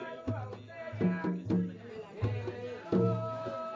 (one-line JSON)
{"title": "San Basilio Del Palenque, Bolívar, Colombia - Lumbalu Evaristo Marquez 02", "date": "2013-07-15 02:03:00", "description": "Last night of the funeral ritual celebrated in San Basilio de Palenque.\nZoom H2n inner microphones\nXY mode, head's level", "latitude": "10.10", "longitude": "-75.20", "timezone": "America/Bogota"}